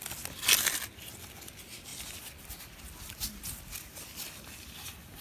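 Rustling with scattered soft clicks, loudest in the first second, as people move through the garden beds among the plants.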